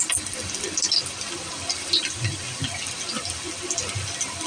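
Aloo cone samosas deep-frying in hot oil over low heat: a steady sizzle with scattered small pops and crackles.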